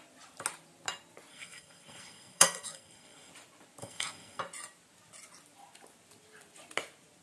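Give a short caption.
Metal spoon clinking against a ceramic bowl while stirring a wet mixture of grated potato and beaten egg.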